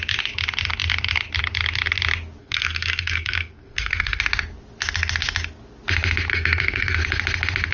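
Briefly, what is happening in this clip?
Fast typing on a Mode SixtyFive mechanical keyboard fitted with pre-lubed HMX Gachapon linear switches (fiberglass-rich nylon bottom housing): a deeper keystroke than a typical clacky HMX switch, with a slightly bright bottom-out.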